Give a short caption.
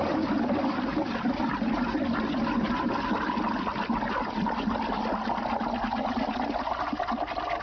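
Water rushing and swirling, with a gurgling note that sinks and rises in pitch.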